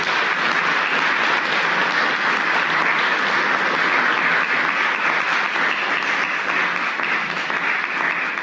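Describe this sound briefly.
An audience applauding steadily: many hands clapping at once in a lecture hall.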